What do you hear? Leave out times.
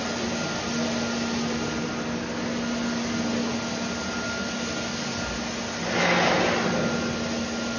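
Autonomous scrubber-dryer running: a steady whirring of its suction motor and scrub brushes with a steady low hum.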